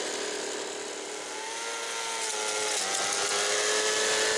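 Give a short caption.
Steady whine of the small electric motors driving a model garden-railway rotary snowplough and its locomotive. A few low thumps come through.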